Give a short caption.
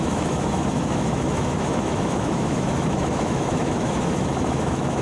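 Robinson R44 helicopter in cruise flight heard from inside the cabin: a steady drone of the main rotor and its six-cylinder Lycoming piston engine.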